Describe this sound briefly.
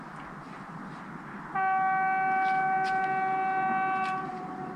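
Horn of a Soviet-built class 234 diesel locomotive, 234 278, at a distance.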